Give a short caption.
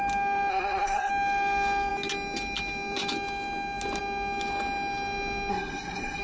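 Steady electrical hum made of two low tones.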